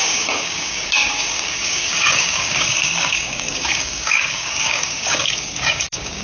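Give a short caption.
A metal spoon scraping and clinking against a steel kadai as a thin dried-fish (karuvadu) gravy, just watered, is stirred.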